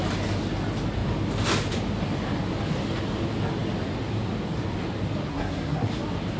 Waitrose, Bressenden Place, London - Wandering around Waitrose.
I walked around the store to pick up a variety of sounds. Recorded on a Zoom H2n.